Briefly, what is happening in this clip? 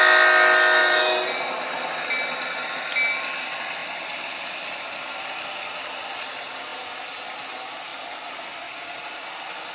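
Model diesel locomotive's sound-system horn blowing the grade-crossing pattern: two long blasts, a short one and a final long one, a multi-note chord. After it, the steady rumble of the train's wheels as the freight cars roll past on the track.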